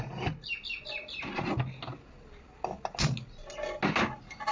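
Metal cooking utensils knocking and scraping against a pan on the stove, with sharp knocks about three and four seconds in and a quick run of short high squeaks about half a second in.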